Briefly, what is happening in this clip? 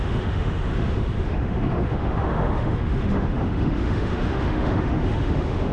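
Honda Super Cub C125's 125 cc single-cylinder four-stroke engine running steadily while the bike rides along, under heavy wind rumble on the microphone.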